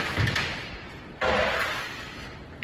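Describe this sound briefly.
A series of sudden knocks or clacks.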